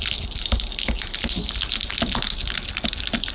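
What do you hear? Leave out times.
Silicone-coated whisk mashing and beating softened butter in a glass bowl. It starts as scattered sticky clicks and squelches.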